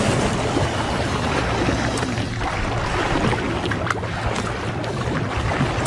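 Water splashing and churning as a Nile crocodile thrashes in shallow river water with its wildebeest calf prey in its jaws, with a few sharp splashes breaking through.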